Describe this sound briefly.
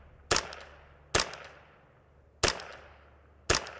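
Kidd 10/22 semi-automatic rifle firing .22 LR Norma Tac-22.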